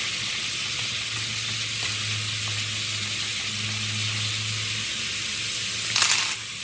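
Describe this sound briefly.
Minced garlic sizzling in oil in a metal pan while a wooden spatula stirs it; the sizzle starts suddenly, dies down.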